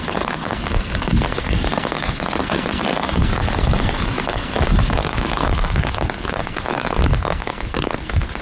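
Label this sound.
rain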